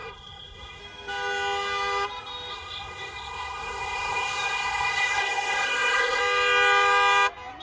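Two-note car horn honking: a short blast about a second in, then a long held blast that grows louder, breaking off briefly near the end before sounding again.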